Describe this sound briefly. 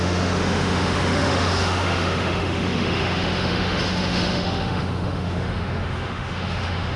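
John Deere 3350 tractor's diesel engine running steadily as the tractor drives.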